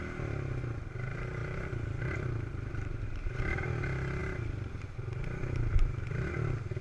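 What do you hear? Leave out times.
Old Suzuki dirt bike's engine running as it is ridden over rough ground, its pitch rising and falling with the throttle.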